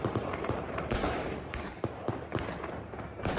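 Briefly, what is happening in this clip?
Firework display.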